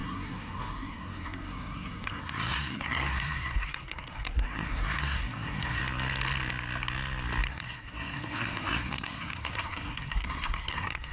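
ATV engine running steadily, then revving up and down repeatedly from about two and a half seconds in as the quad spins in mud, with sharp spatters and clicks of flung mud throughout.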